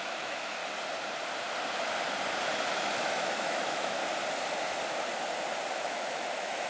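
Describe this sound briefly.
Ocean surf breaking on a sandy beach.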